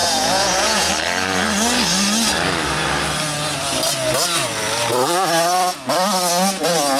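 A 2011 Yamaha YZ85's 85 cc two-stroke single-cylinder engine is revving up and down while being ridden, its pitch repeatedly rising and falling with the throttle. The sound drops away briefly about five seconds in and again about six seconds in.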